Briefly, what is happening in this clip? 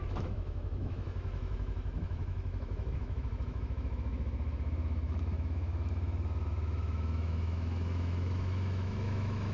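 Voge 525 DSX motorcycle's parallel-twin engine running under way, heard from the rider's seat as a steady low rumble.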